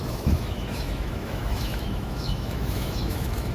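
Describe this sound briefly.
City street ambience.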